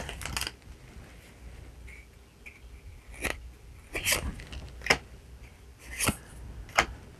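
Trading cards being handled and flipped through, giving a few faint, short clicks and snaps spread over the second half amid near silence.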